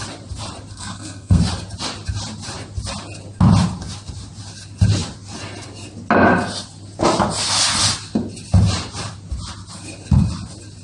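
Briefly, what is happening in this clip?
Wooden rolling pin rolling out pastry dough on a floured granite counter: soft rubbing and rolling with a few sharp knocks of the pin against the stone.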